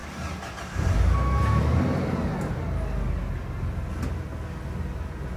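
A 2011 Mazda 3's engine catching and starting about half a second in, revving up briefly and then dropping back to a steady idle.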